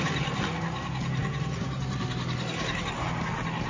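A 1:10 scale RC crawler driving over sandy ground, its motor running steadily.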